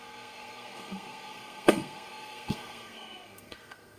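Ender 3 3D printer's power supply and cooling fans humming steadily. A sharp click about two seconds in as the power is switched off, then a smaller knock. The hum then falls in pitch and dies away as the fans spin down.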